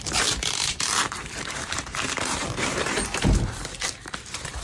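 Scissors cutting packing tape and the tape ripping off a cardboard shipping box, loudest about half a second in, followed by crinkling handling of the cardboard flaps and a dull thump about three and a half seconds in.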